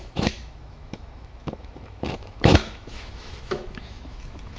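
Box cutter scraping and slicing along the taped edges of a cardboard box, with a series of sharp knocks and clicks, the loudest about two and a half seconds in.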